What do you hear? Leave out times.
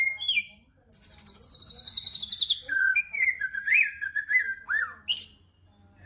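White-rumped shama singing: a run of clear whistled notes sliding up and down.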